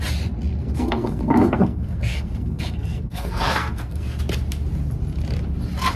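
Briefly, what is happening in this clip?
A few short rustles and scrapes as a cloth rag and a metal solvent can are handled.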